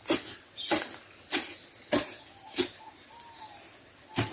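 Long wooden pestle pounding dried onion seed heads in a wooden mortar, threshing the seed loose: dull strikes about every 0.6 s, five in a row and then a sixth after a pause of about a second and a half.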